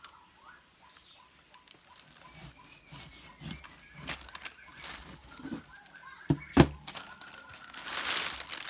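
A large jackfruit being handled and cut on a plastic sheet: scattered knocks, one heavy thump about six and a half seconds in, then plastic crinkling near the end.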